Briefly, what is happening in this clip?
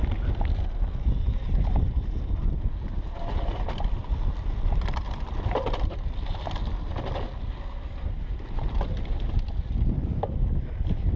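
Wind buffeting the action camera's microphone at speed, over the rumble of cyclocross tyres on a dirt and grass track, with scattered clicks and rattles from the bike over bumps.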